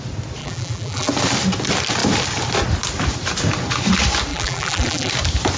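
Paintbrush dabbing and mixing acrylic paint on a palette: faint, irregular light taps and scratchy rustles that begin about half a second in.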